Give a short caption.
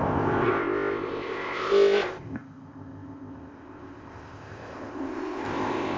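Porsche 911 GT3's four-litre naturally aspirated flat-six engine revving under hard driving.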